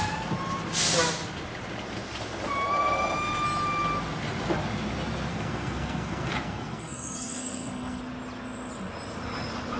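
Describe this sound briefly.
Mack LR garbage truck with a Heil Multipack rear-loader body.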